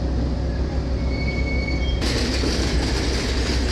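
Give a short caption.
Steady outdoor town ambience.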